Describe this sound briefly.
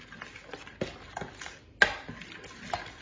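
Stirring canned pumpkin into thick instant vanilla pudding in a bowl, the utensil knocking against the bowl now and then.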